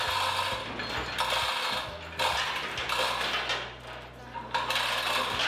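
Manual chain block being hauled by hand: the chain rattles through the hoist and the ratchet clicks in about four pulls with short pauses between, lifting a generator engine.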